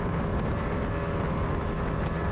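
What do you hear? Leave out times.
Small fishing boat's engine running steadily under way through choppy water, over the rush of water and spray and wind on the microphone.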